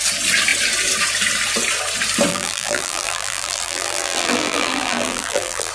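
Hot starchy water and par-boiled seeraga samba rice poured from a pan into a perforated aluminium colander: a steady gushing splash of water draining through the strainer that thins out near the end, with a few light knocks. This is the rice's starch water (kanji) being drained off.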